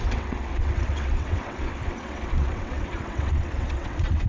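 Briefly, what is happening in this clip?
Bicycle ride on a concrete path: wind buffeting the microphone and the rolling of the tyres make an uneven low rumble.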